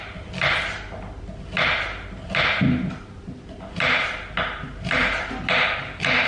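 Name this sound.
knife chopping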